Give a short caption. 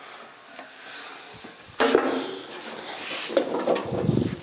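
A manual sheet-metal brake being worked with a piece of 18-gauge sheet steel.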